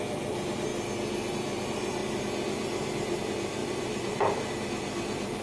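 Steady room hum, with one short knock about four and a half seconds in as a drinking glass is set down on the kitchen countertop.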